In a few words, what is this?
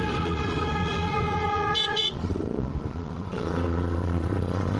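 vehicle horn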